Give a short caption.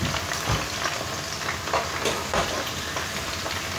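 Peppers frying in a pan of hot oil with a steady sizzle.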